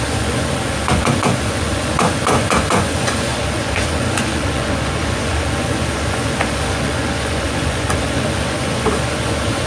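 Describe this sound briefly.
Sliced cucumber and ground beef sizzling in a frying pan as they are stirred with a plastic spoon.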